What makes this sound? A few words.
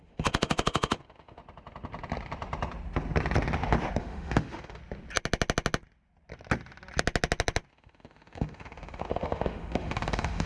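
machine gun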